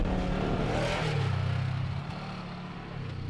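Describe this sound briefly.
Polaris RZR side-by-side's engine revving hard under load as the buggy climbs loose dirt, its tyres churning up dust.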